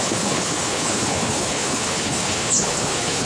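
Steady hiss of open-air rural ambience, with a few short, high chirps that fall in pitch, the loudest nearly two and a half seconds in.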